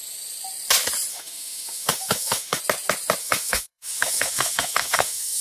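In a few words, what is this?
knife chopping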